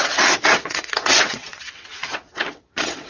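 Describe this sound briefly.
A sheet of paper being cut with a dull folding knife blade in a paper test: a run of short rasping tears and rustles as the blade is drawn through. The blade, which the owner finds not very sharp, rips the paper rather than slicing it cleanly.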